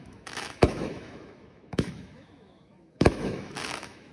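Fireworks going off: four sharp bangs about a second apart, each trailing off in a rumbling tail, with brief hissing between them.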